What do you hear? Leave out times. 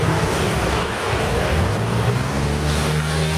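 Steady hiss of high-pressure water spray from power-washing wands cleaning streetcar tracks, mixed with street traffic.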